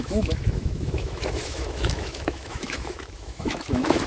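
Wind rumbling on the microphone at the lakeside, with a few short knocks and rustles as the carp sling is carried over the bank stones to the water.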